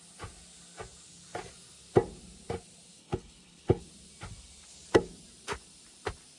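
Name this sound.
hand tool strikes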